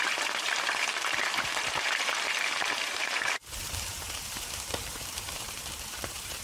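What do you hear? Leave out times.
Food frying in hot oil in a wok, a dense crackle with many sharp pops.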